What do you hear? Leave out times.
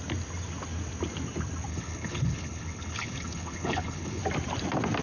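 Light, scattered knocks and small splashes as a fishing longline is handled over the bow of an aluminium boat, against quiet river ambience with a steady high-pitched whine.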